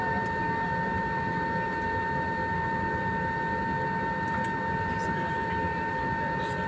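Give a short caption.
Airliner cabin noise during taxi: a steady jet-engine rumble with several constant whining tones, heard from inside the cabin.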